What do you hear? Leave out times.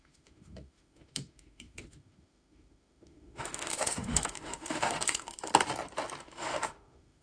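Light clicks and taps of a plastic action figure being handled.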